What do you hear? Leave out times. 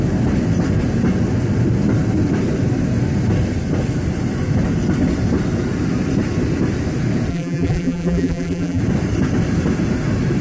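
Passenger coaches of a locomotive-hauled train rolling past, a steady rumble of wheels on rail with a rhythmic clickety-clack over the rail joints.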